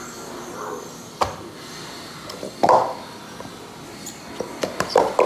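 Plastic sport stacking cups clacking together and on the mat as they are upstacked in a 3-6-3 stack. A few separate knocks come first, then a quick run of clacks near the end.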